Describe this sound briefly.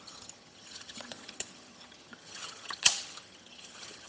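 Footsteps crunching through dry fallen leaves, the leaf litter rustling and crackling in irregular bursts.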